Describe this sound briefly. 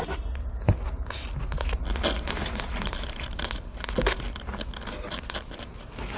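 Close handling noise: hands scraping and rustling against a newborn kitten and its terry-cloth towel.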